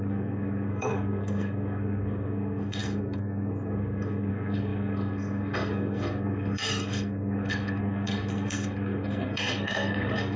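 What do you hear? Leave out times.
Metal knife and fork clinking and scraping against a ceramic dinner plate while cutting food, in scattered sharp clinks.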